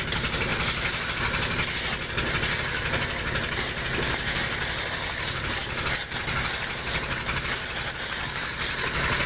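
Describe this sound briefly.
An engine running steadily under a loud hiss, with frequent short scrapes and crunches of steel shovels digging into wet river gravel.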